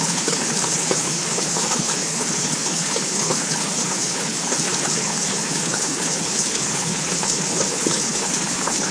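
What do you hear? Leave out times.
Steady rain falling and pattering on a surface.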